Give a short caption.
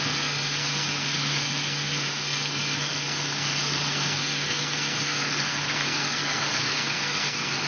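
John Deere W550 combine harvester working as it cuts winter wheat: a loud, steady engine drone with a broad hiss over it.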